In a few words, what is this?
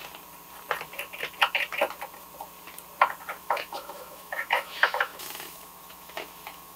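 jewelry tools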